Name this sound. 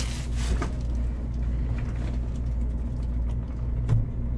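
card pack wrapper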